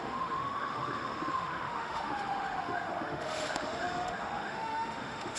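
Fire engine sirens on an alarm run: a slow wail rising and falling over a few seconds, with a second siren's fast warble, about four cycles a second, sounding over it in the middle.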